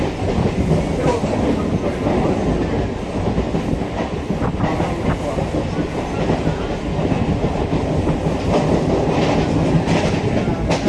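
Train running along the track, heard from a carriage window: a steady loud running noise with the clickety-clack of the wheels over rail joints, and a few sharper clicks about four and a half seconds in and again near the end.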